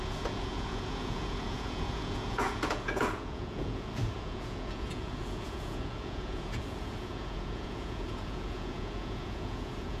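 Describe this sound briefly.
Steady noise of a sauce simmering in a stainless steel frying pan on an induction cooktop.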